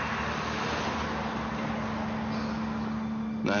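Road traffic on a street: a steady rush of car engine and tyre noise. A low steady hum runs underneath.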